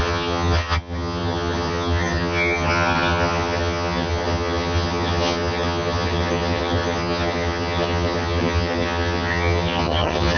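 Outdoor ambience beside an open beehive: a steady hiss with bees buzzing and a few short bird chirps. A single sharp knock comes about a second in, and a few light knocks near the end.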